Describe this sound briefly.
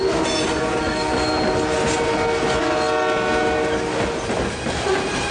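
Diesel freight train passing a road crossing.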